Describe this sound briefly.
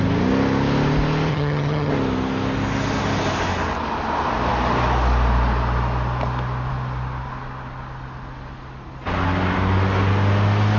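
Cars driving past one after another and accelerating away, their engines rising in pitch as they pull off, with tyre and road noise.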